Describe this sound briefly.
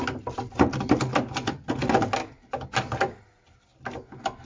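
Plastic sump of an Ideal Logic combi boiler being prised and rocked off its clips with flathead screwdrivers: irregular clicks, knocks and scraping of plastic and metal tools as its seal is broken and the back clips give.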